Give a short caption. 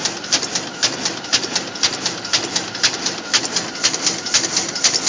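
DAKIOU HBJ-D800 paper carton erecting machine running at high speed: a steady mechanical clatter with a rapid, even beat of sharp clacking strokes.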